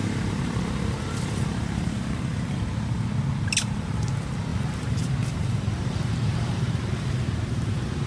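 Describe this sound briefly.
Steady low rumble of outdoor background noise.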